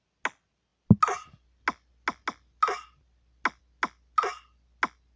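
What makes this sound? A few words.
percussion beat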